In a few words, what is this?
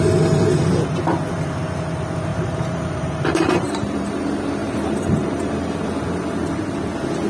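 lathe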